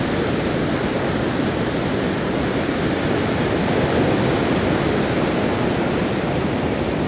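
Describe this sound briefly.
Rushing river rapids.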